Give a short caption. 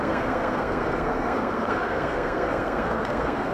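ChME3 diesel shunting locomotive running while standing at the platform.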